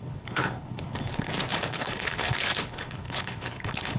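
Plastic anti-static bag crinkling and rustling in uneven bursts as it is handled and opened, starting about half a second in.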